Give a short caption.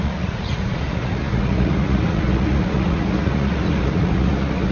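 Outdoor background sound carrying a steady low engine hum.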